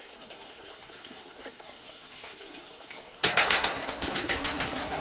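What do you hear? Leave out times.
Birds cooing, faint and repeated.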